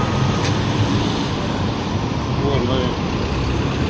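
Steady city road traffic noise, a continuous hum of passing cars, with faint voices about three seconds in.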